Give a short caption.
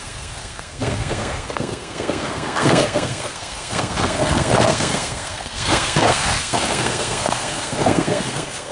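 Wind buffeting the microphone in uneven surges, over the hiss and scrape of riding down a snowy slope.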